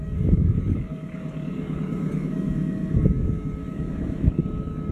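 Wind buffeting the microphone in irregular gusts over a steady low rumble, with faint short tones coming and going in the background.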